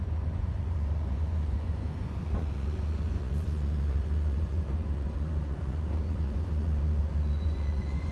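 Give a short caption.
Diesel engine of a DEMU (diesel-electric multiple unit) train running with a steady low drone.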